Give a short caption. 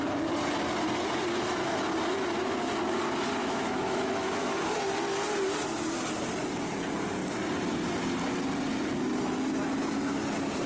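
A field of dirt-track pro trucks racing, their engines at high revs. The engine note keeps rising and falling as the trucks lift and accelerate through the turns.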